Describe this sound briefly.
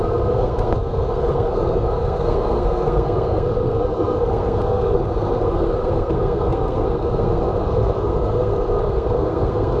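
Steady wind and road noise on a handlebar-mounted camera on a moving bicycle.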